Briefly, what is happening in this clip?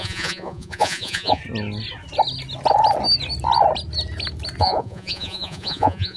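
Broody hen clucking low on her nest of eggs while newly hatched chicks peep rapidly and continuously in high, short chirps.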